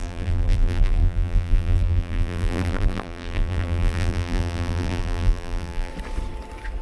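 Wind buffeting the microphone of a chest-mounted action camera on a mountain bike descending a forest trail, a loud, deep rumble, with tyre noise over pine needles and scattered clicks and rattles from the bike.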